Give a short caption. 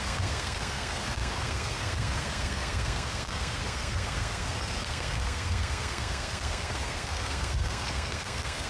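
Steady rain hissing.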